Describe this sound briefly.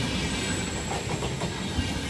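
Double-deck passenger train (Trenitalia Vivalto cars) passing close by at speed.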